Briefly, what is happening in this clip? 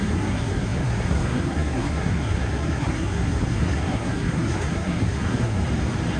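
Boeing 787-9 Dreamliner taxiing, heard inside the cabin by the window: a steady low rumble that does not change in level.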